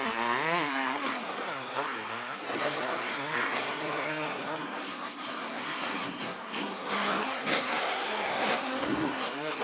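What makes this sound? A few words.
motocross bike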